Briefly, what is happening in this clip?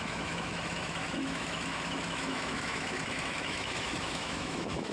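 Warship-class diesel-hydraulic locomotive's engines running steadily as it moves slowly light engine.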